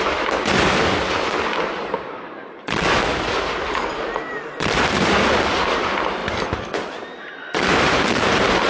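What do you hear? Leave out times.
Fireworks display.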